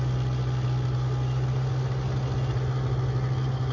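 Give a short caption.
Snowmobile engine running steadily while towing two snow tubes on rope.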